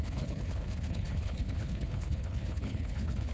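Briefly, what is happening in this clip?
Several Boss Hoss V8 motorcycle engines idling together, a steady, deep rumble.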